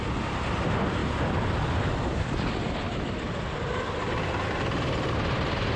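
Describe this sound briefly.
Go-kart engine running at speed, heard from the driver's seat, its pitch rising and falling faintly through the corners, under a heavy rush of wind on the microphone.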